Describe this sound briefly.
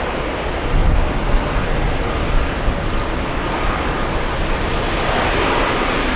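De Havilland Canada Dash 8-400 turboprop on final approach.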